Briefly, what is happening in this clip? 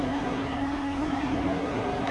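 A 3000-ton hot forming press for dished tank heads running: a steady, loud machine hum with one strong whining pitch and fainter higher overtones.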